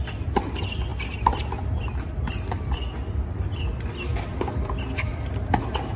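Tennis rally on a hard court: a tennis racket strikes the ball and the ball bounces on the court, making sharp knocks roughly once a second.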